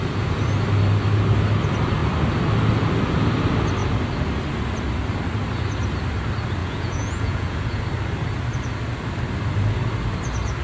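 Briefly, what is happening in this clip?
FS D.143 diesel shunting locomotive's engine running with a steady low rumble, gradually getting quieter as it moves slowly away.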